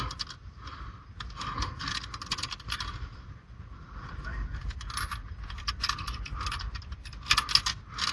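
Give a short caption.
Climbing carabiners and quickdraws clinking and clicking against a steel bolt hanger and anchor rings as they are clipped and handled. The clicks come in irregular clusters.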